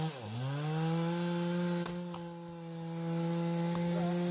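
Two-stroke chainsaw revved up and down a few times, then held at steady high revs while cutting firewood. A few sharp knocks of axes splitting logs come through over it.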